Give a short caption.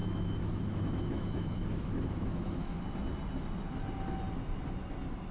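Odakyu 1000 series electric train's Mitsubishi GTO inverter whining over the rumble of the wheels on the rails.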